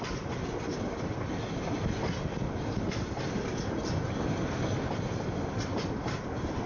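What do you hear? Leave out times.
Freight train of hopper wagons running through at speed: a steady rumble with the wheels clicking over rail joints.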